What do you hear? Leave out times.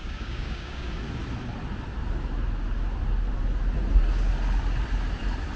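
City street traffic noise.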